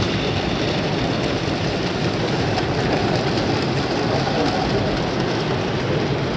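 Steady background hubbub of a busy exhibition hall: a dense, even wash of crowd murmur and hall noise with no single voice standing out.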